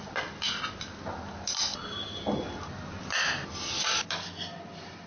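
A steel spoon scooping rice and clinking against the dishes as it is served: about six sharp clinks and knocks, one ringing briefly just before the halfway point, the loudest in the second half.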